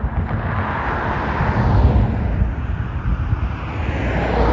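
Road traffic: two vehicles pass close by on the highway, their tyre and engine noise swelling and fading. The first is loudest about two seconds in, the second near the end.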